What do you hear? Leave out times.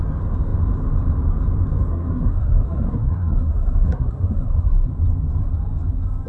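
Car driving: a steady low rumble of engine and road noise, heard from inside the cabin.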